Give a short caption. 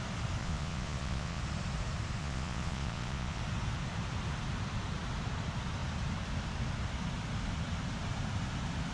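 Fast-flowing storm runoff rushing over rocks and riprap, a steady rush of white water with a heavy low rumble underneath.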